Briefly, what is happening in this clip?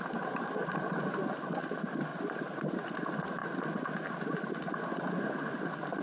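Underwater crackle of small rocks rolling and knocking across the sea floor, moved by the current and tide: a steady patter of many tiny clicks and ticks.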